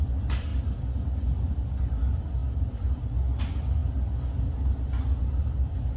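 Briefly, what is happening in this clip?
Steady low background rumble.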